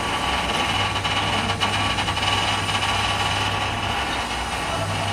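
Crane winch motor running steadily while hoisting a large stone boulder, with a low hum that drops out for about a second partway through.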